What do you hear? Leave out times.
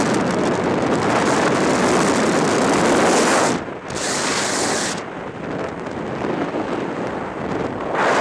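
Freefall wind rushing hard over a skydiver's camera microphone, surging and easing as the jumper moves.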